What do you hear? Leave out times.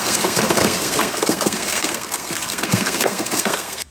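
Live blue crabs tumbling out of a wooden bushel basket onto ice in a plastic cooler, their shells and claws clicking and scraping against the basket, the cooler and one another in a quick run of small knocks.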